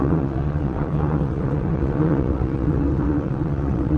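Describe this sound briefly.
Subway train running at speed: a steady rumble with a low, even hum.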